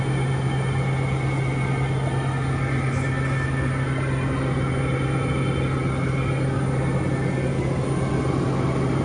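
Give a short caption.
Cabin noise of a Piper Meridian in flight: its single PT6A turboprop engine and propeller make a loud, steady drone with one strong low hum.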